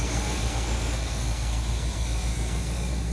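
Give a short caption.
1979 Chevrolet Corvette's small-block V8 idling steadily with a low rumble, warmed up a little and settled down to its normal idle.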